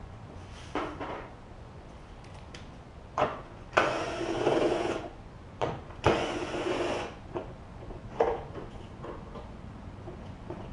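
Cordless drill-driver spinning out the bolts that hold on a small engine's plastic shroud, in two runs of about a second each around the middle. Short knocks and clicks of the tool and bolts being handled come before and after the runs.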